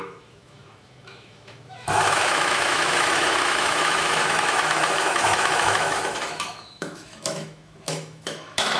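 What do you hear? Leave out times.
Ralson sewing machine stitching a seam in runs.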